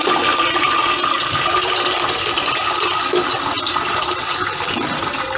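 Soft, cooked chana dal and its cooking water sliding and sloshing out of a pressure cooker into a steel pot, a wet, steady pour that slowly fades.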